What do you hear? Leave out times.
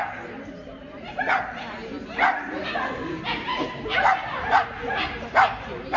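A dog barking and yipping over and over in short, quick calls while running an agility course.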